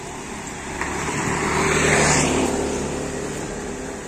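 A motor vehicle passing by on the road: engine and tyre noise rise to a peak about two seconds in and then fade.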